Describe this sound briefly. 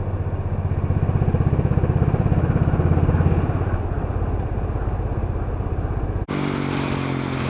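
KTM Duke 390 single-cylinder engine running through an aftermarket Pipewerx full-system carbon exhaust while the bike rides in traffic. The revs climb and drop off repeatedly.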